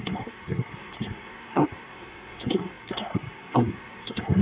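Computer mouse and keyboard clicking: a dozen or so short, irregular clicks, several in quick pairs.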